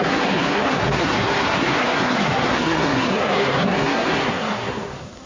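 Sea surf breaking over a rocky shore: a steady rush of churning water that fades away near the end.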